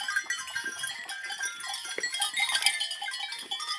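Herd of goats bleating, many short calls overlapping.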